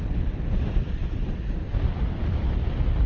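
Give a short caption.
Heavy wind buffeting the microphone, a steady low rumble over the rush and splash of choppy sea water.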